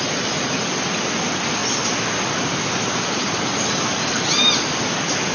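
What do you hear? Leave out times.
Rainforest ambience: a steady hiss under a constant high-pitched insect drone.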